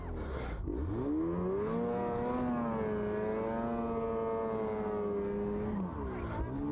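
Ski-Doo snowmobile engine revving hard under heavy throttle to break the sled free of deep snow where it was stuck. The revs climb about a second in, hold high for several seconds, drop briefly near the end and climb again.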